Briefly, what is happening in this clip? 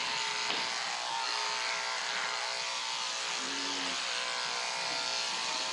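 Electric sheep-shearing handpieces running steadily as two shearers cut the fleece off sheep, a continuous even machine buzz with the comb and cutter working through wool.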